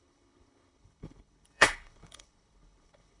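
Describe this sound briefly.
Scattered sharp clicks and knocks from an iPhone being handled with long nails and small tools on a rubber mat.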